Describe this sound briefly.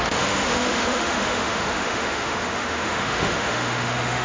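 Road traffic on a town street: a steady noise of cars.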